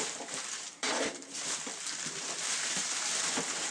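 Plastic mailer bag and bubble wrap crinkling and rustling as a bubble-wrapped box is pulled out of the torn-open bag, with a sharper, louder crackle about a second in.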